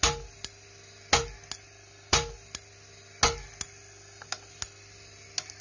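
A 1978 Cadillac Eldorado windshield wiper motor running with its windshield washer pump engaged. The motor gives a steady low hum, and the pump mechanism gives a loud knock about once a second, each followed by a lighter click. After four knocks only lighter ticks remain.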